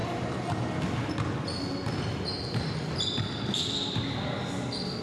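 Basketball being dribbled on a hardwood gym floor during a pickup game, with sneakers squeaking several times in the second half.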